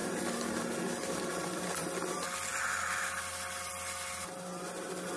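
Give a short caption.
Small metal lathe running steadily while a 10 mm twist drill in the tailstock bores into a spinning aluminium workpiece, a constant machine hum.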